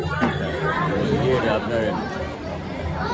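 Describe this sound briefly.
Speech only: people talking and chattering, over a steady low hum.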